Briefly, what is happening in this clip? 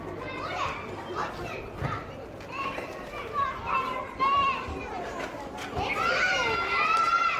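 Many children's voices calling and shouting over one another, high-pitched, with no clear words.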